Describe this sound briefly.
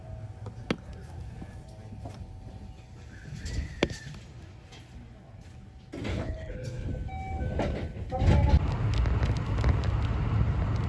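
Interior noise of an electric commuter train pulling away and gathering speed.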